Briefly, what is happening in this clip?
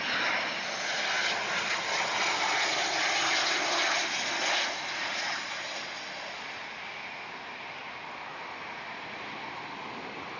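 Twin Pratt & Whitney Canada PW545 turbofans of a Cessna Citation XLS business jet on landing approach.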